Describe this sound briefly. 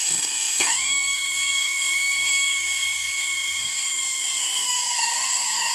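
Power drill with a 21/64-inch metal bit boring out a sheared hardened-steel wheel stud stuck in a truck hub.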